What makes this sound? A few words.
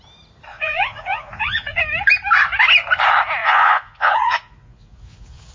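gunshot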